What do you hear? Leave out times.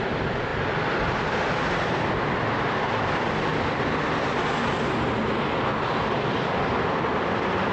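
Road traffic at a multi-lane intersection: cars driving past, the noise growing gradually louder.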